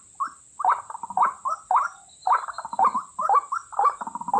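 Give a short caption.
White-breasted waterhen (ruak-ruak) calling.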